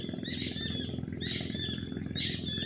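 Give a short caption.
Mangrove forest ambience: scattered high bird chirps over a steady low rumble and a thin, steady high insect tone.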